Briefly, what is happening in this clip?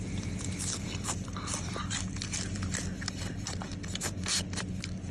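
A person biting and chewing a frozen green oat stalk with slushy ice inside it: a string of irregular sharp crunches.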